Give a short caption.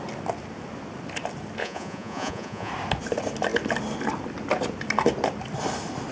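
Boxer dog gnawing and chewing a Purina DentaLife dental chew stick.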